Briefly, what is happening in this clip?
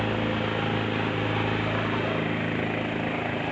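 Lifeboat engine running steadily with the boat under way: an even, unchanging drone.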